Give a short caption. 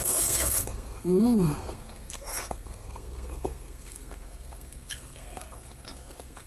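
Close-miked chewing and crunching of a mouthful of food eaten by hand.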